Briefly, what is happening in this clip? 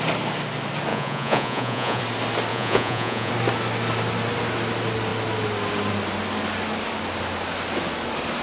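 Motorboat engines running at speed close by, a steady loud drone with water wash.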